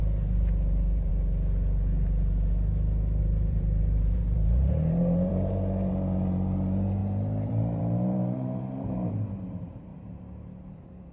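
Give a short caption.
BMW M2 Competition's twin-turbo straight-six engine running as the car drives out and past.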